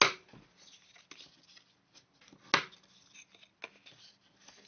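Bone folder burnishing folds along the score lines of cardstock: two quick scraping swipes about two and a half seconds apart, with faint paper rustling between.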